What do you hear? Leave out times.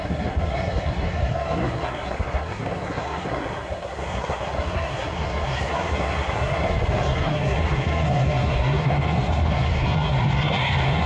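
A Union Pacific freight train's tank cars and covered hoppers rolling past on the rails, a steady rumble of wheels on track.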